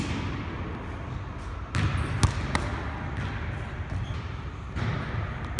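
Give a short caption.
Basketball being dribbled and shot on a hardwood gym court: many sharp knocks from the ball's bounces, with a few short high squeals from sneakers on the wood.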